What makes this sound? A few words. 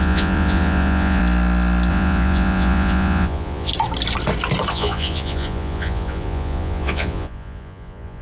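water pouring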